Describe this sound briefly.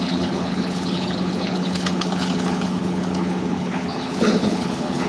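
Steady mechanical hum from a wok station's gas burner and fan, with a metal ladle clinking and scraping against the wok many times.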